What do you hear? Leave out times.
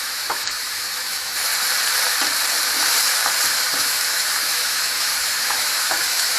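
Sliced king oyster mushrooms, carrots and chives sizzling in a hot frying pan while being stirred with a wooden spatula, with a few light knocks.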